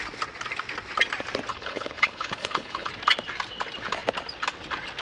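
Horse's hooves clip-clopping on a paved road as it pulls a kalesa, a horse-drawn carriage, heard from aboard: a quick, uneven run of sharp hoof strikes.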